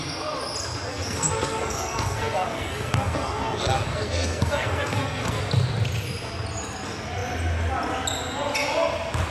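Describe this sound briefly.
Indoor basketball game: a basketball bouncing on a hardwood court in repeated thumps, short high sneaker squeaks and players' voices echoing in a large gym.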